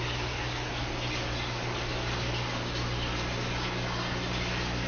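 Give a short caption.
Steady trickle and splash of water running from an aquaponics grow bed back into the fish tank, over a steady low electrical hum.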